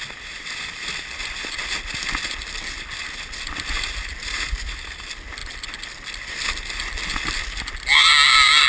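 Sled sliding fast over packed snow, a steady rushing hiss. About eight seconds in, a loud, high-pitched yell lasts about a second.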